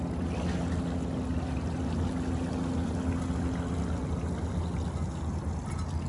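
Lake water pouring and splashing off a boat trailer as it is pulled up the launch ramp, over the steady low hum of an engine running.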